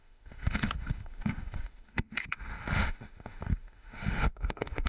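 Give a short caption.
Water splashing and sloshing at the surface around a GoPro in its waterproof housing, with irregular sharp knocks and clicks as the housing is handled and bumped.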